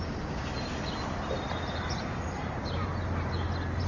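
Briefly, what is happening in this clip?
Outdoor ambience: a steady low hum under a light haze, with many short high chirps scattered through it, like small birds.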